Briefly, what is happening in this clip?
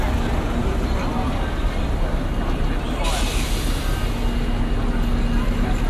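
Busy city street ambience: road traffic running past with passersby talking.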